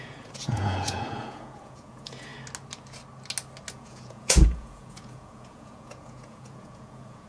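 A metal spoon prying and tapping at the plastic lid of a tzatziki tub that won't open, making scattered light clicks with one sharper click about four and a half seconds in.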